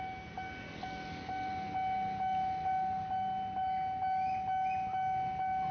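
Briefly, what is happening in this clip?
Railway level-crossing warning bell ringing.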